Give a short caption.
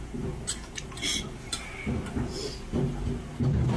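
Metal spoon and chopsticks clinking and scraping against a stainless steel bowl as rice is stirred into doenjang stew.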